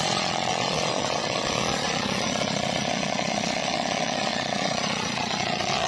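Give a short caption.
Stihl MS 381 two-stroke chainsaw running throughout, its engine revving up and dropping back again and again as it cuts through the branches of a felled tree.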